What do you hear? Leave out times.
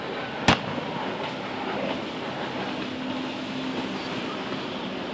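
Outboard motorboats and jet skis running out on the river, a steady engine drone mixed with wind and water noise.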